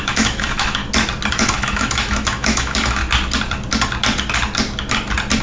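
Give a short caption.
Fast typing on a GK61 60% mechanical keyboard.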